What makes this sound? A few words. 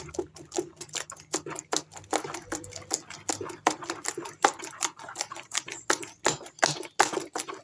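stirring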